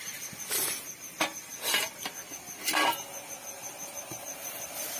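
Perforated aluminium steamer plate being set into a pot of steaming water: a few light metal knocks and a loud clank about three seconds in, followed by a faint ring.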